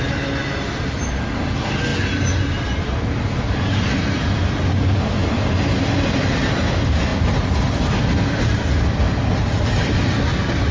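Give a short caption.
Double-stack intermodal freight train of container well cars rolling past close by: a steady low rumble of steel wheels on rail, with occasional clacks.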